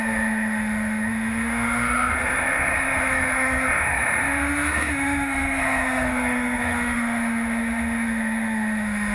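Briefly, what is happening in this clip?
2011 Yamaha R1's crossplane inline-four engine at riding speed, heard from on board.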